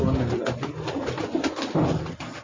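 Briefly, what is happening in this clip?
Pigeons flapping their wings in several loud flurries as they are chased and caught by hand in a small loft.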